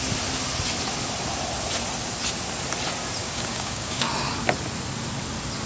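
Steady outdoor background noise with a few faint clicks and one sharper tick near the end.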